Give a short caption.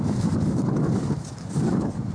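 Wind gusting across the microphone, a rough low rustle that swells and eases a few times.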